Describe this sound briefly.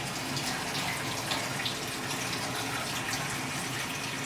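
Liquid running in a steady stream from a spigot on a large plastic chemical container into a film developing tank, splashing as the tank fills.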